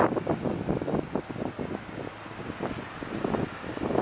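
Convoy of military pickup trucks driving past, engine and tyre noise, with wind buffeting the microphone in uneven gusts.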